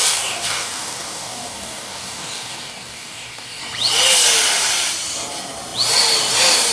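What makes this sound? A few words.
balloon pump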